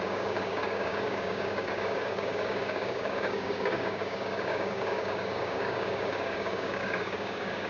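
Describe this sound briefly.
Electric scrap-wire stripping machine with a 1 HP motor running steadily, a mechanical hum with a light rattle.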